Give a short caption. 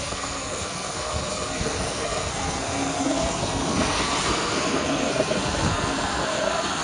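Steam ploughing engine working, a steady hiss of steam that grows louder as the engine is neared.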